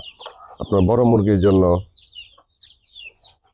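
Backyard hens clucking and young chicks peeping while they feed, with a few short, high calls scattered through the second half.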